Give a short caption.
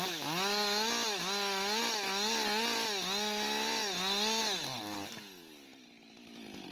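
Husqvarna 560 XP two-stroke chainsaw idling.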